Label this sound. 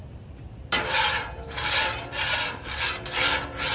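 griddle spatula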